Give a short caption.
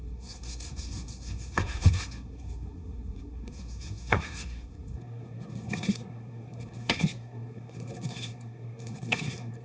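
Kitchen food-preparation handling: several bouts of scraping and rubbing with a few light knocks, over a low steady hum.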